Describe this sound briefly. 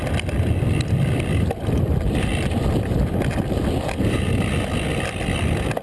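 Mountain bike riding fast over a dirt trail, heard from a camera on its handlebars: a loud, steady rumble of knobby tyres on dirt and gravel, the bike's rattle and wind on the microphone.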